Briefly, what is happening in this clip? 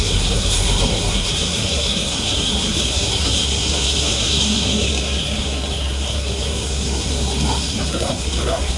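Cabin noise of a Mercedes-Benz 1626 coach underway at speed: a steady low rumble of engine and tyres on the road.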